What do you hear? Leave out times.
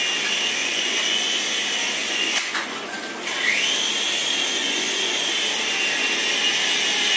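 Small electric motor and rotor of a toy remote-control helicopter whining steadily in flight.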